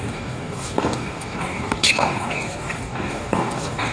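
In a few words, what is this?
tennis racket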